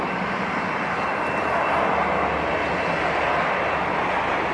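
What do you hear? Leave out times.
A steady distant engine drone that swells slightly and eases off again, with a faint steady high whine over it.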